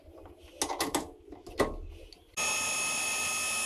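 Metal clicks and knocks as a workpiece is set in a metal lathe's chuck. About two and a half seconds in, the lathe is running: a loud, steady whine made of several high tones starts abruptly.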